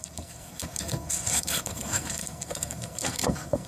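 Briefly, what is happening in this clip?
Small plastic Takara G1 Cliffjumper keychain figure being handled and transformed by hand: scattered clicks, taps and rattling of plastic parts as they are folded.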